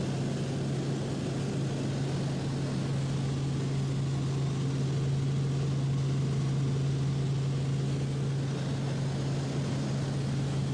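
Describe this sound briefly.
Helicopter cabin noise in steady flight: a constant low drone from the rotor and engine over a broad rushing hiss, unchanging throughout.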